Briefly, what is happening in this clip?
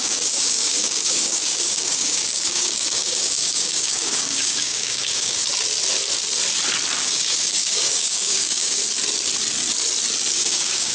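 Garden hose spraying water onto wooden deck boards, rinsing off soap and loosened pollen. It makes a steady, even hiss and splash that runs without a break.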